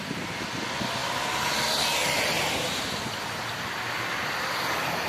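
A van and then a car drive past close by, engine and tyre noise swelling as each goes by, loudest about one and a half seconds in. The sound cuts off abruptly near the end, leaving a quiet steady background.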